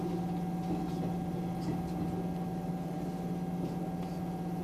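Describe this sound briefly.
Steady electrical hum of a Hanshin electric train, a low tone with a fainter higher whine above it, with a few faint clicks.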